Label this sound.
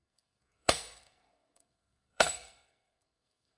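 hammer on wedge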